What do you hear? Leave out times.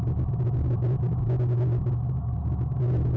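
A loud, steady low rumble with no breaks.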